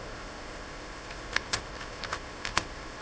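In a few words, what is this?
keyboard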